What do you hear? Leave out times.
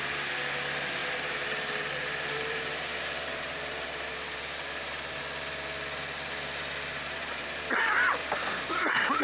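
Small forklift's engine running steadily at a low hum as it drives with a pallet of sod on its forks.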